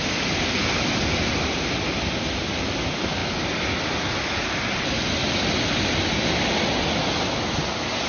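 Ocean surf breaking and washing up on a sandy beach, a steady rush of waves.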